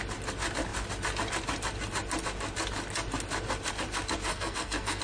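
Cheddar cheese being grated by hand on a metal grater: quick, even rasping strokes, many to the second.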